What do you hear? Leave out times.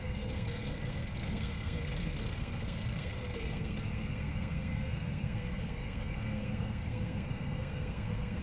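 Boat engine running steadily under way with a low rumble and a wavering hum.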